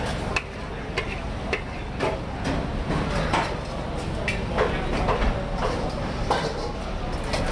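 Metal spatula scraping and clanking against an iron wok while noodles are stir-fried, in irregular knocks about once or twice a second. Under it runs a steady low traffic rumble that grows louder near the end.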